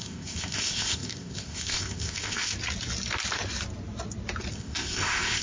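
Coffee beans being scooped with a measuring cup and tipped into a coffee maker's bean hopper: scattered small rattling clicks and crunches, with one sharper click about three seconds in, over a steady low hum.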